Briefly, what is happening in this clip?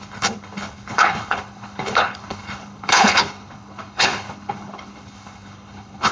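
Hand tools and metal engine parts on a walk-behind mower: a run of separate clinks and knocks as the blower housing and recoil starter are fitted.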